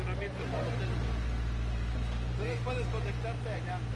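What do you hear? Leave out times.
Several people talking and arguing in Spanish over a loud, steady low rumble that swells and dips.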